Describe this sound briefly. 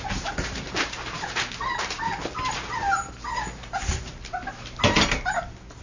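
Five-week-old puppies whimpering and yipping.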